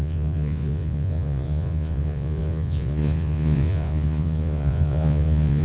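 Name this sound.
crowd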